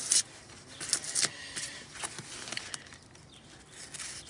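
Utility knife slicing and scraping cured spray-foam insulation off a vinyl tractor seat: a handful of short, faint scratchy cuts and crackles.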